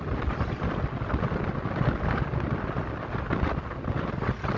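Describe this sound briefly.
Wind buffeting the microphone of a motorcycle riding at road speed: a dense, rough rumbling rush that swells and fades, with road noise underneath.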